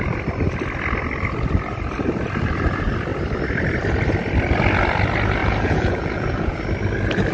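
Fishing trawler's diesel engine running under heavy throttle as the boat motors away, a steady low pulsing exhaust with no letup.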